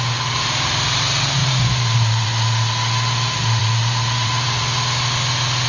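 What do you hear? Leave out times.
Warmed-up Nissan 350Z V6 engine idling steadily, with a few short clicks.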